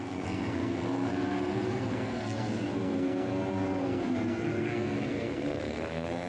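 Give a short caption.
Race motorcycle engine running hard around the circuit.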